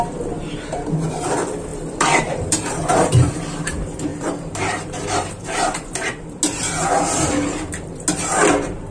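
A metal spoon knocking and scraping against a steel kadai as boiled chickpeas are tipped in and stirred into the masala, with repeated clinks and scrapes throughout.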